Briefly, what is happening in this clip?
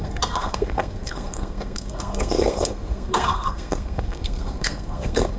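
Close-miked chewing and wet mouth sounds of someone eating soupy masala Maggi instant noodles off a fork, with scattered sharp clicks.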